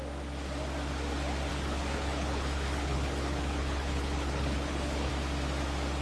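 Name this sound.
crane engine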